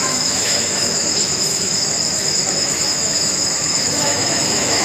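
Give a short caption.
Crickets trilling steadily in two high-pitched bands that pulse finely.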